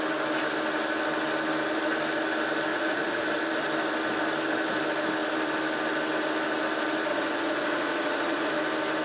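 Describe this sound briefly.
Car engine idling steadily with the hood open, running on its newly fitted crankshaft position sensor.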